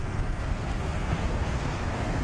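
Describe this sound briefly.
Wind buffeting the microphone over the steady, heavy rumble of storm surf breaking on a rocky shore.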